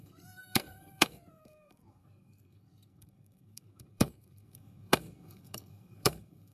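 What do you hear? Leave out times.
Blade chopping food on a wooden cutting board: sharp single chops in irregular runs with short pauses.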